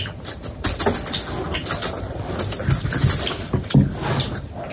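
Close-miked eating: a run of irregular wet mouth clicks and smacks from chewing, with a dull thump about four seconds in.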